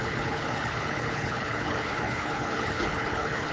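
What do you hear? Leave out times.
Steady drone of a billet heating furnace line running.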